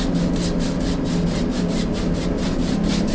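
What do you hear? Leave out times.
Paintbrush scrubbing acrylic paint onto a canvas.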